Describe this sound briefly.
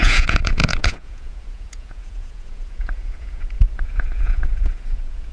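Gloved hands handling a steel Conibear body-gripping trap.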